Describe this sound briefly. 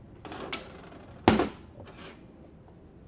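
Steel automatic-transmission parts (drums, pistons, retainers, washers) clanking and clinking as they are handled and set down on a metal workbench: irregular sharp knocks, a few ringing briefly.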